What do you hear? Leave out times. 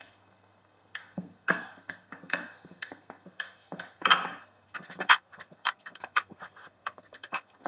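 Knife cutting baked brownies into squares in a glass baking dish.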